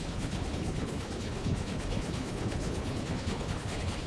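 A drawing tool scratching quickly and evenly back and forth across a large sheet of kraft paper: diagonal hatching strokes that shade one plane of a drawn box.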